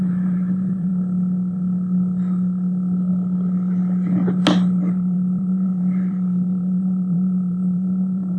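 A steady low hum with a fainter high tone above it, over faint scratching of a pencil on paper; a single sharp click about four and a half seconds in.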